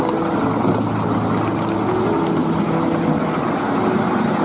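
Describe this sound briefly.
A 7¼ in gauge miniature railway train running along the track, its wheels giving a continuous rumble on the rails.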